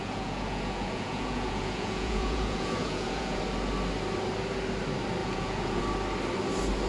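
Electric blower fan of a large inflatable frog figure running steadily, keeping it inflated: an even rush of air with a few faint steady humming tones.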